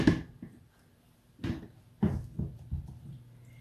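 A few soft taps and clicks as a clear acrylic stamp block and an ink pad are handled: one about one and a half seconds in, then several more close together in the second half.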